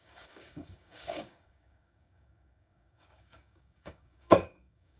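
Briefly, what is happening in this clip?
Hands handling engine parts: a few light knocks and rubbing.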